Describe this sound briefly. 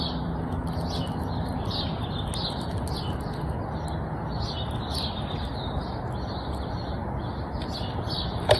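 Small birds chirping continuously over a steady low background hum.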